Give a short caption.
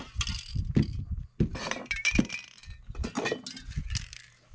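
Aerosol spray-paint cans hissing in long sprays with short breaks, over knocks and rubbing of paper and cans being handled on the board. Before the spraying starts, paper rubs and scrapes as the stencil comes off.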